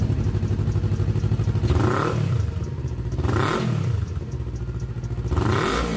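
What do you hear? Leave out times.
Kawasaki Ninja 400 parallel-twin engine through a Yoshimura Alpha slip-on exhaust, idling steadily.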